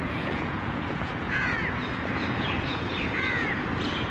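Birds calling outdoors: two short calls, the first about one and a half seconds in and the second near three and a half seconds, over a steady background hum of outdoor noise.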